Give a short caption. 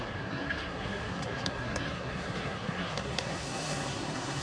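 TEM2 diesel shunting locomotive and a string of covered hopper cars rolling past, a steady rumble of the engine and of the wheels on the rails.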